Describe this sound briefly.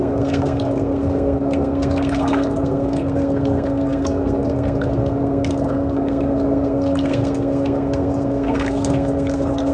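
A steady low hum, with faint, irregular ticks and scrapes of a metal pedicure pick working under a toenail.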